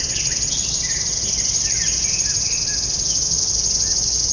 Common grasshopper warbler singing
common grasshopper warbler bird making continuous machine kind of sounds
bird, singing, sound